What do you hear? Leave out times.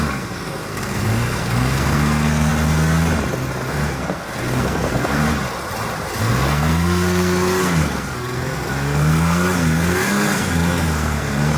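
Vintage John Deere snowmobile's two-stroke engine heard from the rider's seat, revving up and down over and over as the sled works through deep powder snow.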